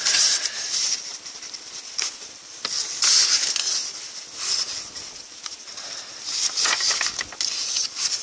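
Paper rustling as journal pages are turned and handled, in three bouts, with a single sharp click about two seconds in.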